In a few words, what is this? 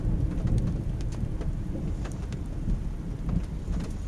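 thunder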